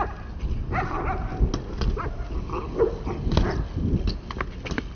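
A dog barking in short, scattered barks, a few times.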